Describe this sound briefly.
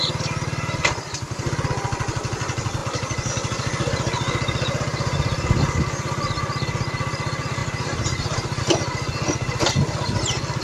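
A small engine running steadily with an even low drone.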